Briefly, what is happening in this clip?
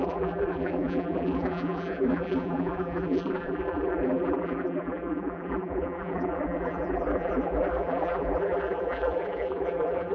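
F-15J fighter's twin Pratt & Whitney F100 turbofan engines making loud, continuous jet noise as the aircraft manoeuvres overhead.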